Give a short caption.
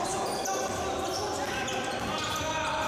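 A basketball bouncing on the gym floor as players dribble during live play, with players' voices calling out indistinctly, echoing in a large sports hall.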